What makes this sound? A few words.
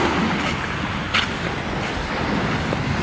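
sea waves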